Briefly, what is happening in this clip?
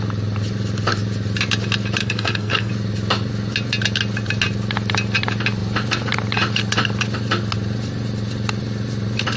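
A paintbrush scrubbing and dabbing against a metal diesel engine casing: many small scrapes and clicks in quick strokes.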